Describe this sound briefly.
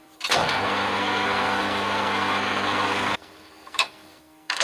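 Metal-working lathe being set up: scattered metal clinks and knocks of tooling and the workpiece being handled, over a low steady hum.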